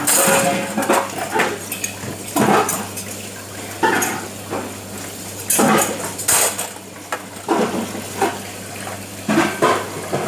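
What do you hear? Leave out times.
Metal cutlery, trays and dishes clattering and clinking as they are handled and washed, in irregular bursts of knocks and rattles.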